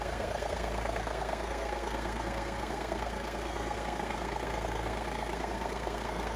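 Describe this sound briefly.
Naturally aspirated Cummins NHC 250 diesel engine idling steadily.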